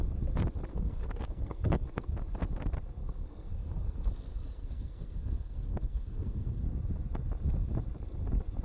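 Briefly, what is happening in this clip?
Wind buffeting the microphone of a bike-mounted camera while riding, a loud low rumble throughout, with frequent sharp clicks and knocks scattered through it.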